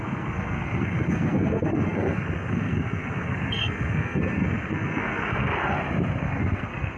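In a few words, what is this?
truck engine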